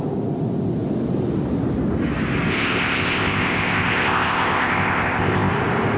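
Steady low rumbling noise, with a rushing hiss joining about one and a half seconds in and holding steady.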